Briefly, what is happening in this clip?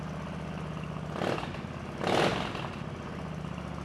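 2007 Honda VTX1300C's V-twin engine idling on about half choke with a steady low beat.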